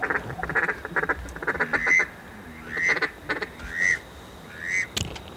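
Duck calls: a quick run of quacking pulses, then three short arching whistled notes about a second apart, and a single sharp click after the last one.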